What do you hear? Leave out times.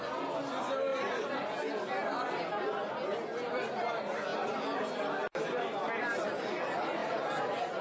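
Crowd chatter: many people talking at once in a large room, a steady hum of overlapping conversation with no single voice standing out.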